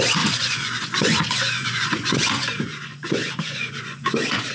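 Pump-up bug sprayer converted into a transmission fluid pump, at work: irregular clicks and knocks, about one or two a second, over a steady hiss.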